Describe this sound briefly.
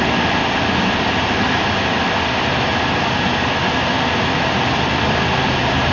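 Heuliez GX 137 city bus running.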